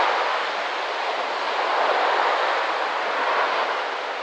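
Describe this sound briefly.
Small waves lapping and washing up a sandy beach.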